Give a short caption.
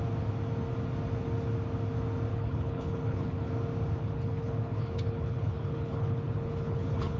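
John Deere S680 combine running, heard from inside the cab.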